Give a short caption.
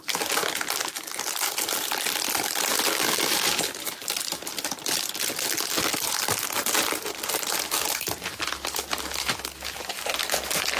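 Clear plastic sleeve and paper padded mailer crinkling and rustling as a wrapped binder is handled and slid into the mailer.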